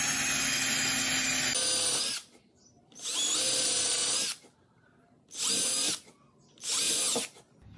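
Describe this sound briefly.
FortG cordless drill/driver boring a pilot hole in a wooden board with a twist bit.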